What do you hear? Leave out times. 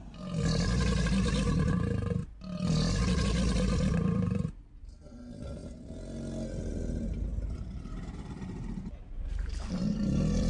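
Crocodilian calling.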